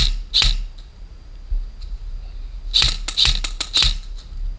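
Airsoft rifle firing: two single shots in quick succession, then a rapid string of about six shots about three seconds in, each a sharp crack.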